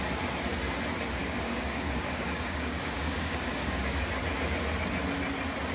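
Model electric trains running around the layout's track, making a steady rolling rumble with no breaks.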